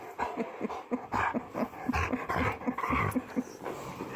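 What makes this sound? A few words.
dog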